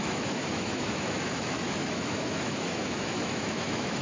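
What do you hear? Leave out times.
Small waterfall and mountain stream rushing steadily over rocks.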